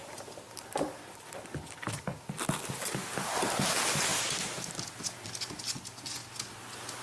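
English Springer Spaniel puppy's claws clicking on a hard floor as it scampers about, in quick irregular steps. A louder rustling noise comes up about three and a half seconds in.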